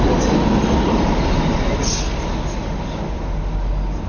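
MTR Light Rail vehicle moving off past the platform close by, a steady rail rumble that eases off over the second half, with a short high-pitched screech about two seconds in.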